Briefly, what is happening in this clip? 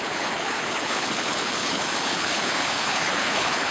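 River whitewater rapids rushing steadily over rocks, a loud, even wash of water.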